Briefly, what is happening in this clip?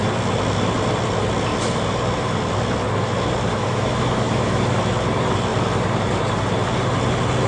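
Cab interior of a tractor-trailer on the move: the diesel engine's steady drone under road noise.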